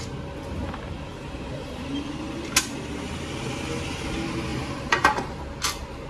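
Sharp metal clicks and knocks as the polished primary cover of a Harley-Davidson Shovelhead is handled and worked loose from the engine, with a quick cluster of knocks about five seconds in.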